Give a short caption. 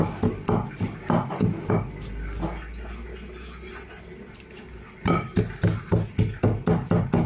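A pestle pounding avocado into a fine mash in a bowl, knocking against the bowl.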